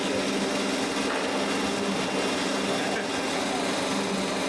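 CNC polygon turning machine running a cutting pass: the belt-driven spindle and rotating two-insert cutter disc machining four flats on a 45 steel bar, with a steady, even hum.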